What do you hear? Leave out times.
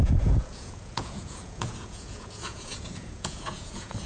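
Chalk on a blackboard.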